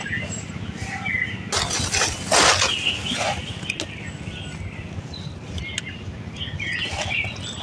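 Small birds chirping here and there in forest undergrowth, with one loud rustle, probably of dry leaves, about two and a half seconds in and a sharp click near the middle.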